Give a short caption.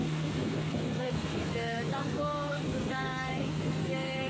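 A river boat's motor running with a steady low hum under a constant rush of wind and water. A woman's voice speaks in short bursts over it.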